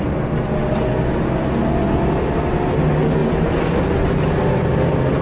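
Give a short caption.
Scania L94UB bus heard from inside the saloon.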